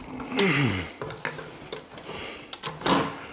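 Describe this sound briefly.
Handling noises as a fat-tire e-bike rear wheel is lifted and seated into the frame: scraping and rustling.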